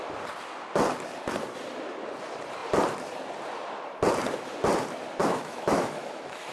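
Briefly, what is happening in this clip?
Rapid 12-gauge shotgun fire.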